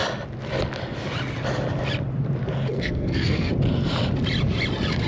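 Baitcasting reel ticking rapidly and continuously while a hooked fish is fought on the line, with a sharper click a little under half a second in.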